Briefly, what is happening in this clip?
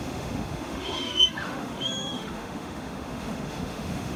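Ocean surf breaking and washing up the sand, with wind on the microphone.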